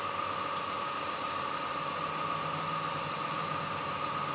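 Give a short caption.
Steady mechanical hum with a constant high whine, unchanging throughout.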